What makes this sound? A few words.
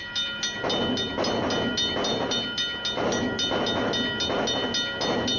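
crossing bell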